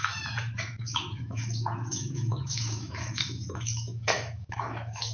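Close-up wet eating sounds: fingers squishing and mixing rice with dal and curry on a plate, and chewing. The sound is a quick, uneven run of moist clicks and smacks over a steady low hum.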